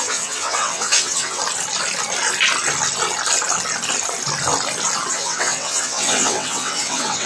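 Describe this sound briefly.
Chicken curry cooking in a pan, a steady bubbling hiss, broken by a few short knocks.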